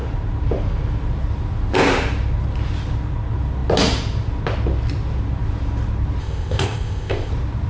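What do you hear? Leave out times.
Cowboy boot heels stamping on a tile floor, crushing green grapes underfoot.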